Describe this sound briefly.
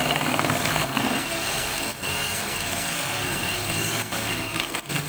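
Cordless drill with a paddle mixer running steadily, churning a thick white mix in a plastic bucket, its motor giving a constant high whine.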